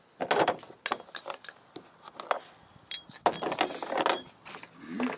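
Handling noise: irregular clicks, knocks and rustling, with a longer rushing scrape a little past the middle.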